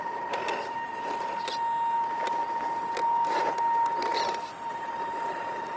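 Scale RC 4x4 crawler's electric drive whining with a steady high tone as it crawls slowly, louder in the middle. Scattered crackles and snaps from its tyres going over twigs, roots and bark, densest about three to four seconds in.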